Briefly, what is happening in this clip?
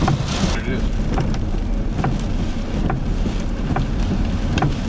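Heavy thunderstorm rain and wind beating on a vehicle, heard from inside, with scattered sharp taps of drops hitting the glass and body.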